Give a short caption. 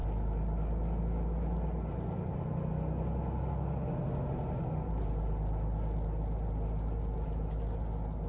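Inside a Solaris Urbino 18 III articulated city bus under way: heavy, steady low rumble of the engine and drivetrain with road noise. The rumble swells and eases as the bus speeds up and slows.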